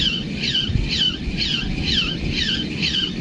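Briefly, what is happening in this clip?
Spinning fishing reel being cranked.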